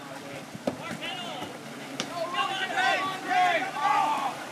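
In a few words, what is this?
shouting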